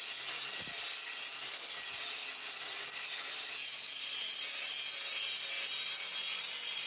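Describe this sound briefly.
Handheld angle grinder with an abrasive disc running and grinding rust off a steel sword blade, a steady rasping grind.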